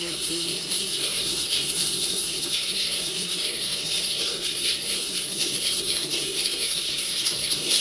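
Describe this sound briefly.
A steady low hum with hiss, and a few soft clicks of a small knife slicing a tomato held in the hand.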